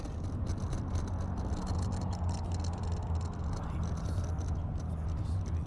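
Steady low rumble of wind over the microphone of a camera carried on a moving bicycle, with tyre noise from the paved path and scattered faint crackles.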